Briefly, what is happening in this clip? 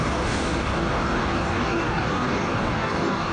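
Steady street traffic around a stationary tram, with vehicle engines running.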